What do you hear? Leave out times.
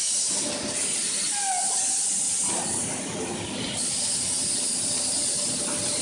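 Stainless steel circle edge deburring and washing machine running: a steady mechanical clatter under a loud high hiss that drops out briefly a couple of times.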